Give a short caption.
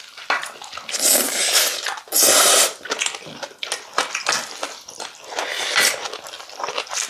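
Close-miked eating: people chewing and crunching mouthfuls of brown-rice bibimbap, with many short clicks and scrapes of spoons and chopsticks in stainless steel bowls.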